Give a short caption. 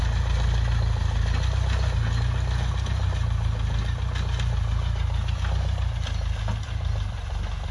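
Ford farm tractor's diesel engine running steadily under load, a low, even drone, as it pulls a plough through sugarcane stubble.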